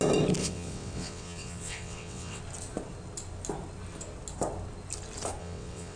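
Water poured from a measuring cup onto gram flour in a steel bowl, louder in the first half second, then a steel spoon stirring the damp flour into batter, with soft scattered squelches and taps against the bowl.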